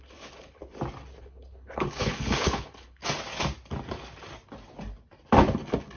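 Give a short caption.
Shoe boxes and tissue paper being handled: paper rustling and crinkling in several bursts.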